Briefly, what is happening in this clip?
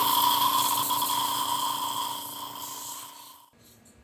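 Airbrush spray gun hissing as it sprays colouring onto cakes, with the steady whine of its small air compressor.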